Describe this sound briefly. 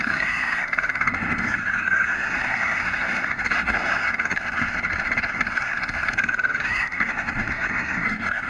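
HSP XSTR Pro electric RC buggy heard from a camera mounted on the car. Its motor and gear whine rises and falls in repeated sweeps as the car speeds up and slows, over a steady rush of tyres on asphalt.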